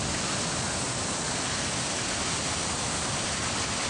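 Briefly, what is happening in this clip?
Steady hiss of water spraying from MP rotary sprinkler nozzles watering a lawn.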